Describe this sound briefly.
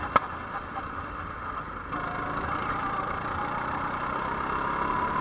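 Go-kart engine heard from on board, its pitch climbing steadily along each straight and falling away for the corners, several times over.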